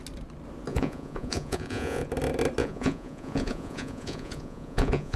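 Handling noise of a toy model plane being moved and set down among toys on a shelf: scattered clicks and knocks, a brief scraping rustle about one and a half seconds in, and a few louder knocks about four and a half seconds in.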